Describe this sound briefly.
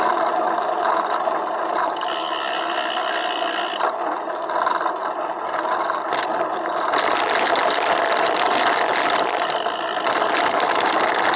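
Rolling bicycle's road noise and rattle carried through a handlebar-mounted action camera's waterproof housing.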